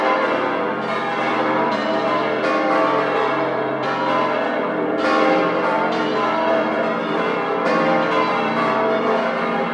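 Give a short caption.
The church bells of Munich's Frauenkirche ringing together in a full peal, with many overlapping strikes and a steady swell of ringing tones. The peal is rung ahead of the requiem Mass.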